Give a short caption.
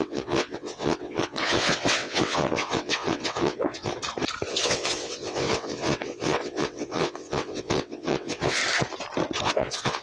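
A person chewing mouthfuls of finely blended ice: dense, continuous crunching, heard close up through a clip-on microphone.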